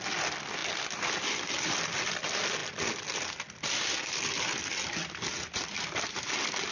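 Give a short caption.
Plastic courier mailer bag crinkling and crackling as it is handled and cut open.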